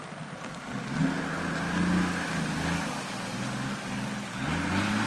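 Off-road 4x4 truck's engine revving as it wades through deep muddy water, the revs climbing about a second in and again about four seconds in, over the hiss of churning, splashing water.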